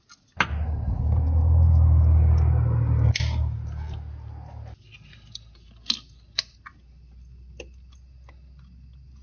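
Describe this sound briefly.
Plastic corrugated wire loom and wiring being handled and pushed into place by hand, with small clicks and crackles throughout.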